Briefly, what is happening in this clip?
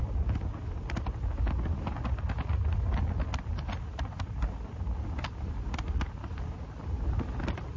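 Wind buffeting the microphone over the low rumble of a car travelling at highway speed, with many short clicks scattered through it.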